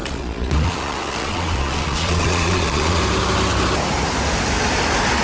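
Road traffic: a motor vehicle's low engine rumble that grows louder between about one and a half and three and a half seconds in, over a steady traffic hiss. A single thump comes about half a second in.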